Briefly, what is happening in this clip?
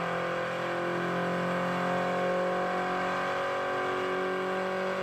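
Toyota Previa minivan's engine held at high, steady revs in a burnout, with the driven tyres spinning on the pavement.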